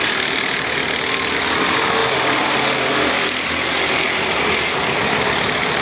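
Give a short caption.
A pack of racing kart engines running hard, several at once, their pitch and loudness swelling and falling away repeatedly as the karts pass and brake and accelerate through corners.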